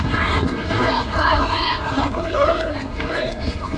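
Several voices calling and shouting at once on a hockey pitch, short overlapping calls with no clear words, over a steady low rumble.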